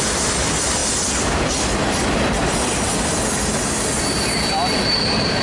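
Freight cars of a mixed freight train rolling past close by: a steady noise of steel wheels running on the rails, with a thin high wheel squeal lasting about a second near the end.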